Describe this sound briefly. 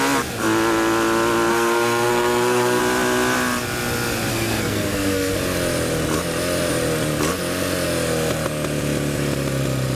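Vintage BMW flat-twin racing motorcycle engine under hard acceleration.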